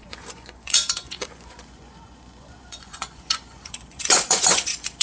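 Clicks and clinks from a ring of plastic measuring spoons as a teaspoon of onion powder is measured out and shaken over sliced bananas in a metal pot. There is a sharp click about a second in, then a quiet stretch, then a quick cluster of clicks and clatter near the end.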